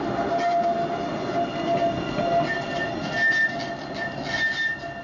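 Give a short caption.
Alstom Citadis low-floor tram passing close by.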